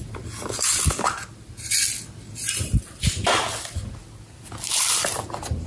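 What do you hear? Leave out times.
Small plastic slime containers handled, opened and emptied into a glass dish: irregular crackling, clicks and scrapes of plastic.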